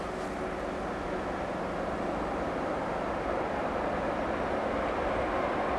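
Distant rumble of an approaching train hauled by a DB class 152 electric locomotive, a steady noise growing gradually louder.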